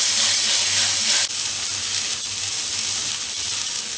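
Beef tenderloin steak searing in hot oil in a frying pan, freshly turned onto its second side: a steady sizzle over a low hum, cutting out for an instant about one and a half seconds in.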